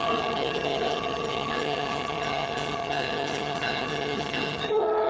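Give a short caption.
South Shore Line bi-level electric commuter cars running past close by, with several steady high tones over the wheel and rail noise.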